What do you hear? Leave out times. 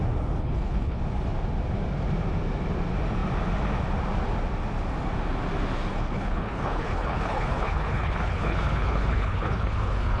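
Steady road and wind noise of a moving car, with a heavy low rumble.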